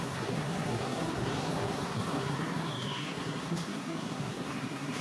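Steady rushing background noise, with one short high squeak that falls in pitch about three seconds in.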